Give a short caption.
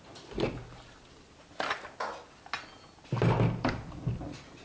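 Hands working a toothed metal saw blade and its retaining nut with an L-shaped wrench on a plastic string-trimmer head: scattered metal clicks, clinks and knocks.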